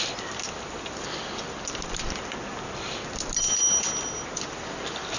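Metal fork picking at a salt-baked pike: scattered clicks and scrapes of the tines against the fish, with a short metallic ring about three and a half seconds in.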